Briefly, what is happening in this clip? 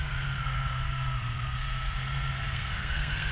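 Wind rushing over the camera microphone in paragliding flight.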